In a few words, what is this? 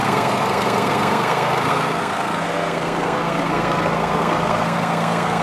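generator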